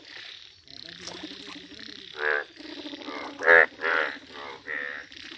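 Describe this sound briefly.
A breeding chorus of Indian bullfrogs, the males in bright yellow mating colour, calling in a flooded puddle.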